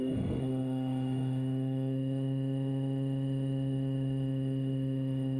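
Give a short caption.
Multiplex Mentor RC plane's electric motor and propeller droning, heard close up from the plane itself.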